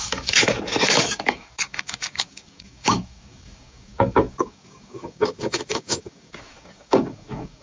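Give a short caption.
Close-up handling of household objects.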